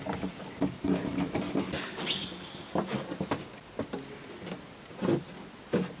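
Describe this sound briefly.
Light handling sounds of picture-hanging work: scattered small clicks, scrapes and rustles of twine and a small screw being worked on the hardboard back of a picture frame.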